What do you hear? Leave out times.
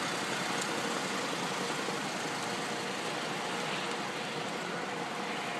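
A Chinook (B-234) tandem-rotor heavy helicopter flying past at a distance: a steady rotor and turbine drone with a faint steady whine.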